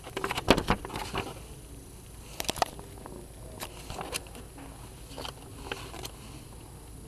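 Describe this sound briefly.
Yearbook pages being handled and turned: scattered paper rustles and small taps over a steady background hiss.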